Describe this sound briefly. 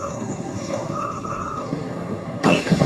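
City bus braking to a stop, heard from inside.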